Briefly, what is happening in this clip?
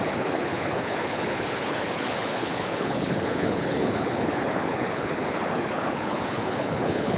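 Ocean surf breaking and washing up a sandy beach.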